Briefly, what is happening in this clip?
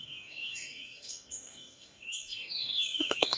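Several forest birds singing and calling at once: a dense chorus of quick high chirps and short series of falling whistled notes.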